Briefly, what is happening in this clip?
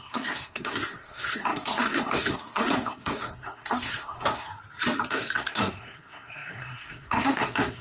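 Wooden spatula stirring and scraping dry-roasting peanuts, coconut slices, cashews and sesame seeds around a steel kadai: a run of irregular scrapes and rattles.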